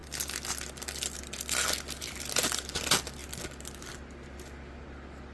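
Trading-card pack wrapper crinkling and tearing as it is ripped open by hand and the cards are slid out, in irregular crackling bursts that stop about three and a half seconds in.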